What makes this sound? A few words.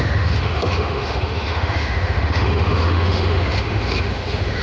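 engine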